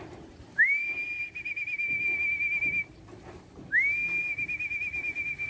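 Two long whistles, each sliding up at the start and then held on one slightly wavering note for about two seconds: a pigeon fancier's call bringing racing pigeons down onto the loft's landing board.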